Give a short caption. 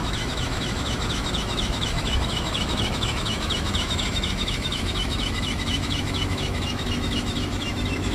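Outdoor ambience of wind rumbling on the microphone, with distant birds calling.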